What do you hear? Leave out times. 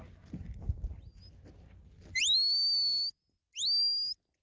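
Stock-dog handler's whistle commands.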